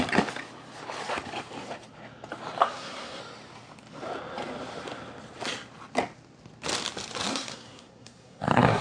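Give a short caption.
Handling noise from a fabric zip case and cardboard multimeter boxes: irregular rustling, scraping and light knocks.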